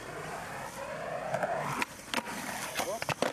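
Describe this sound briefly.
Skateboard wheels rolling on concrete with a wavering whir.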